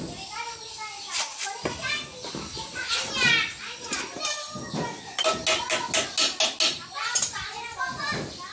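Children's voices in the background. Just past the middle comes a quick run of about eight sharp, ringing metal-on-metal strikes at the rear wheel hub.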